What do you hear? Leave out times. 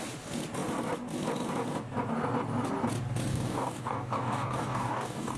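Excavator-mounted vibratory pile driver and the excavator's diesel engine running steadily as a PVC sheet pile is driven into wet mud on a steel mandrel.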